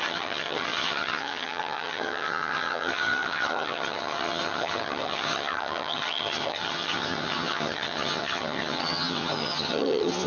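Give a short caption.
Muddy pond water splashing and churning as someone works in the shallows.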